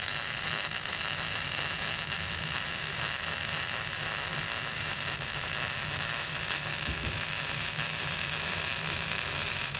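Wire-feed (MIG) welding arc crackling steadily as a bead is laid.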